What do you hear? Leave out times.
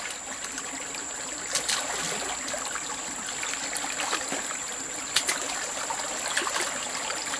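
Water trickling and flowing.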